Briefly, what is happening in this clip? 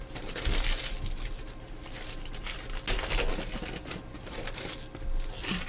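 Foil trading card pack wrappers crinkling and tearing as hands rip packs open, in a string of short rustling bursts.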